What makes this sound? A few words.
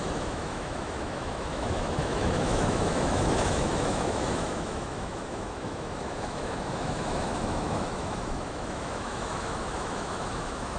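ocean waves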